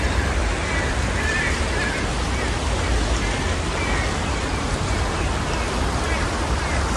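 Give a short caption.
Shallow river water rushing steadily over a low step and stones, an even splashing hiss, with a steady low rumble underneath.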